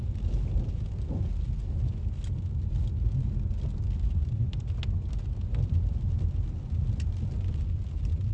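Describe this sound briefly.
Steady low rumble of a car driving along a wet, puddled road, heard from inside the cabin, with a few scattered sharp ticks.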